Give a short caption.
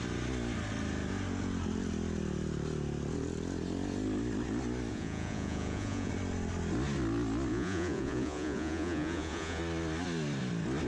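Dirt bike engine running loudly.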